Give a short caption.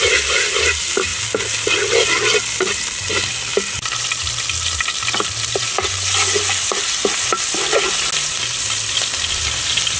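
Garlic and spice paste frying in hot oil in a non-stick wok, a steady sizzle.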